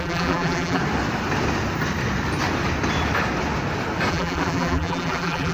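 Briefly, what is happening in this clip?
Freight train of steel hopper wagons rolling past at close range.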